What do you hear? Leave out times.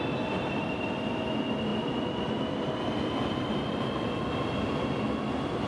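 CRH380A high-speed electric train pulling out along the platform and gathering speed: a steady loud rush of running noise.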